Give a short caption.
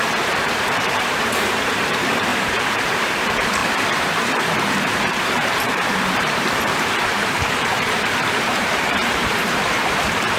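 Steady rush of a small creek flowing, an even water noise that does not change.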